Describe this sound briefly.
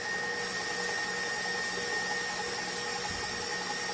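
KitchenAid stand mixer with a wire whisk beating eggs and sugar.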